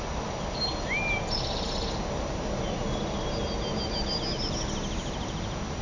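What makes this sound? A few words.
songbird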